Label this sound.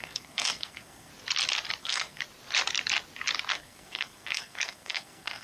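pencil case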